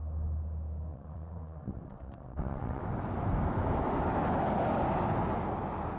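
Four-engine turboprop air tanker of the C-130 Hercules type flying low with a steady low propeller drone. About two and a half seconds in, the sound changes abruptly to a rushing aircraft noise that swells to a peak and fades as the aircraft passes.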